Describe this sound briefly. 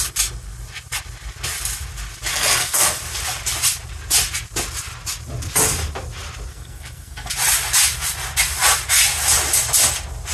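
Scattered rustles, clicks and light knocks of things being handled inside a car's back seat, over a steady low hum.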